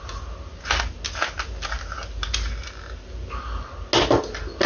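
Small clicks and taps of a plastic radio-controller shell and a hex driver being handled, with two louder bursts of clattering clicks near the end.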